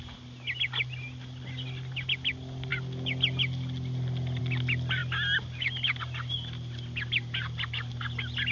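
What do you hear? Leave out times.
Farm poultry calling: a steady stream of short, high calls from several birds. A low steady hum runs underneath and grows louder in the later part.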